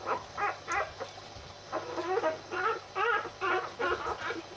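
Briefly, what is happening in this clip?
Litter of four-day-old puppies whimpering and squeaking.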